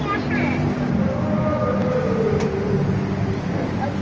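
A motor engine running steadily nearby, a low even drone, with a child's voice over it: a few quick sounds at the start and a drawn-out vocal tone in the middle.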